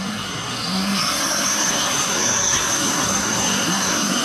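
Alexander Dennis Enviro400 double-decker bus engine revving hard under load, with a high whine that rises about a second in and then holds steady, as the bus tries to drive out of soft, wet mud.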